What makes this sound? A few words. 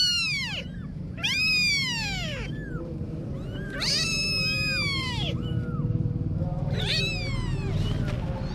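kitten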